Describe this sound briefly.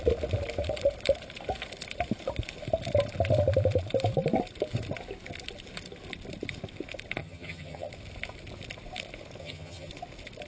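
Underwater sound picked up by a camera housing on a free dive.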